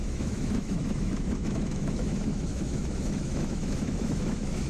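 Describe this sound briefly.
Car engine pulling hard in first gear through a river ford, with water rushing and splashing against the body and wheels, heard from inside the cabin. Loud and steady throughout.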